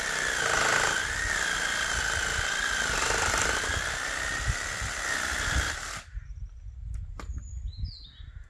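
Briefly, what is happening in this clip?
Electric power saw cutting through a wooden board.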